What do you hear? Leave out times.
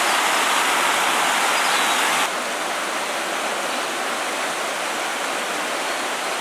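Stream water running over a stony bed, a steady rush.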